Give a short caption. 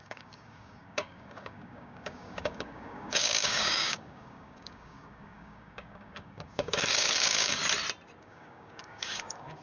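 Craftsman impact gun spinning lug nuts off a car wheel.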